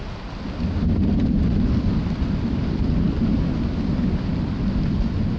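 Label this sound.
thunder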